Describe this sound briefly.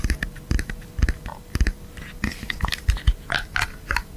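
A hairbrush tapped and scratched close to the microphone: many quick, irregular taps, with short bouts of scratchy rustling several times.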